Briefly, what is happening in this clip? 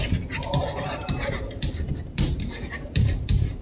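Handwriting: short, irregular scratching strokes across a writing surface, with light taps and clicks in between.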